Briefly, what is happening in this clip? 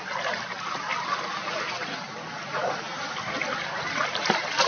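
Water splashing and trickling as young macaques move through a shallow pool.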